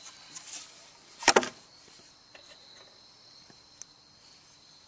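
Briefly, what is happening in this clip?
Hammer driving nails into a pine 2x4 by hand.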